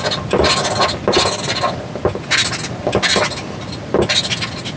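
Marker drawing on a paper easel pad, several short faint strokes as small hearts are drawn one after another.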